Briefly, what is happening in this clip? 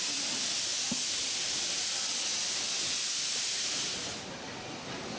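Steam hissing loudly and steadily from a 15-inch-gauge miniature steam locomotive as it runs slowly into the platform.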